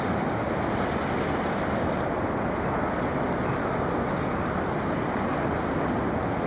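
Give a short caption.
Steady rumble and wash of a passing container ship, its bow wave breaking along the hull, with wind on the microphone.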